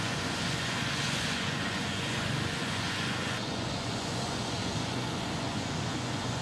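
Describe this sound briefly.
Medical helicopter running, a loud steady noise with a low hum underneath; its tone shifts a few times.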